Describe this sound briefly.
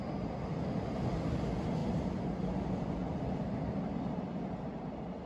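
EF510 electric locomotive and a long freight train of container flatcars passing, a steady loud rumble and clatter of steel wheels on the rails.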